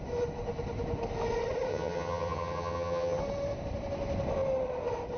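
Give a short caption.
Indoor electric go-kart's motor whining at speed.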